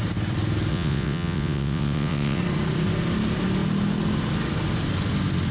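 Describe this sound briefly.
Steady, loud road traffic, mostly motorcycles with some cars, driving across a railway level crossing while the barrier is up.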